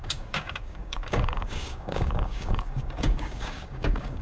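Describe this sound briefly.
Plastic dash trim panels of a Ford Super Duty truck being fitted and pressed back into place: scattered sharp clicks and knocks as the clips snap home, with handling rustle.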